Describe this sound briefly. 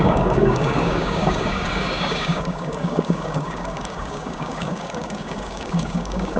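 Scuba diver's regulator bubbles underwater.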